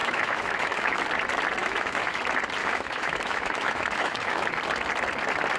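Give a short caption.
A large crowd applauding steadily and at length.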